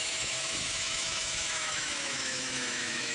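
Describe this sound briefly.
Angle grinder with a thin cutting disc, cutting into the copper winding of an AC compressor motor's stator.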